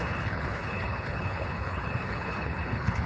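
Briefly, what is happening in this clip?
Freight train of covered grain hopper cars rolling past, a steady rumble of wheels on rail with faint thin high squeals from the wheels now and then.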